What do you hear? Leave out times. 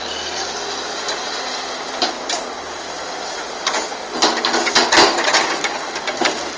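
Cat tracked log loader's diesel engine running steadily while its grapple handles logs, with clusters of heavy wooden knocks and clunks as logs are gripped, swung and dropped onto the pile.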